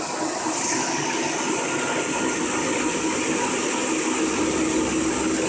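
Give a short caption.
84-inch Blanchard rotary surface grinder with a 75 hp spindle running and grinding metal: a steady machine hum with a few held tones under a loud hiss of grinding and coolant spray.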